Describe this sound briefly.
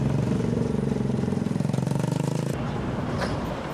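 Street traffic with buses running past at close range.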